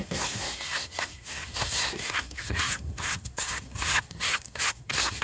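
A spoon stirring and scraping a thick oil-and-spice paste around a metal camping pot, in irregular scraping strokes.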